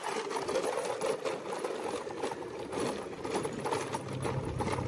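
Bike tyres rolling over loose gravel, a continuous crunching and rattling; a low engine hum comes in about three and a half seconds in.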